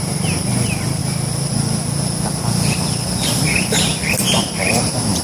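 Insects droning steadily at two high pitches, with short bird chirps mostly in the middle of the stretch, over a low steady hum. A single sharp click sounds about three-quarters of the way through.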